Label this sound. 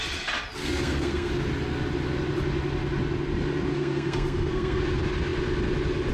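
truck engine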